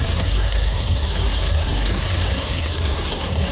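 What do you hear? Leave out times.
Redcat Gen8 V2 scale RC crawler driving over thin ice and shallow water, its motor and gears whirring under a steady low wind rumble on the microphone, with a few sharp clicks.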